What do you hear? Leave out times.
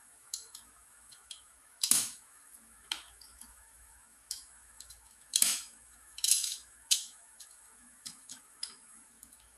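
Hard plastic cubes clacking against each other and against the YJ Tick Cage's black plastic frame as they are handled and slotted into the cage.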